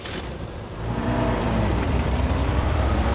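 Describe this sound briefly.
Night ambience with a high, broken insect chirring and scattered small clicks.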